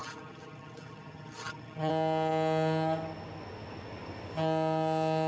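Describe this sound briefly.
Locomotive air horn on a railroad snow plow train sounding three blasts for a grade crossing, the third the longest.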